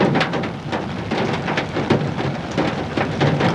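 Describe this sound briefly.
Storm wind buffeting a camcorder's built-in microphone.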